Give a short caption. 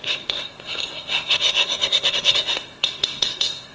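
A fine-mesh metal sieve is shaken and tapped over a stainless steel bowl to sift icing sugar.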